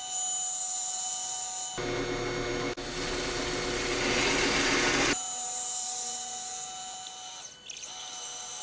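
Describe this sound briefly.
Metal lathe running and turning a steel part: a steady whine from the machine with the hiss and scrape of the tool cutting metal.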